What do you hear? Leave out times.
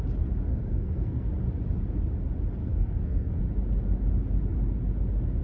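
Steady low rumble of a car driving along a road: tyre and engine noise at an even pace.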